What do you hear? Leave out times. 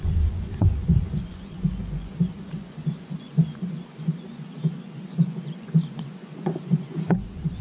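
Small waves slapping against a kayak's hull in a quick, irregular series of low knocks, with wind rumbling on the microphone at times.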